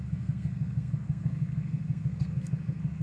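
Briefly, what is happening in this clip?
Car engine running steadily at idle, a low, even throb.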